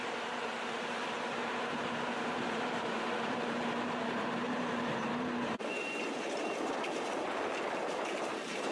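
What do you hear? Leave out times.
Engine of a rail tie-gang track machine running steadily, with a continuous clatter of machinery.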